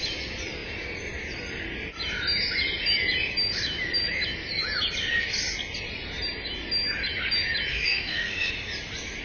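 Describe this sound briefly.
Songbirds chirping and singing: a dense chorus of short calls and trills over a steady faint hiss, as in a recorded nature ambience.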